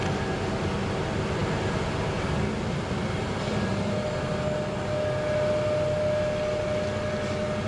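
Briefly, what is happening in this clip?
BelAZ 75710 mining dump truck moving slowly.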